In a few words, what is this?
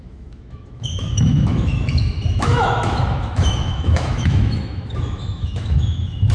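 badminton rally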